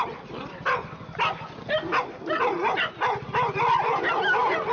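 Several dogs barking, yipping and whining in quick succession, many short wavering calls overlapping, during a tense standoff between a pit bull and a group of Labradors.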